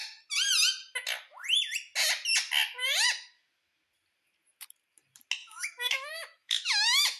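Indian ringneck parakeet chattering in a rapid string of high, squeaky calls whose pitch swoops up and down. The calls break off midway, when a few short clicks are heard, then start again for about a second and a half near the end.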